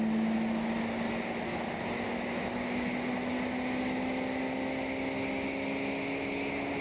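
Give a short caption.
A motor engine drones steadily, its pitch drifting slowly up and down.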